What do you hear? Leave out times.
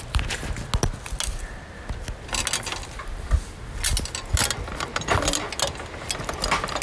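Handling noise of a phone camera being carried and moved about: irregular clicks, knocks and rustles.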